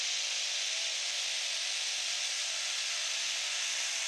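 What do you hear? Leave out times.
Multi-engine modified pulling tractor engines running loud at full throttle while pulling the sled, their pitch wavering as the engine speed changes.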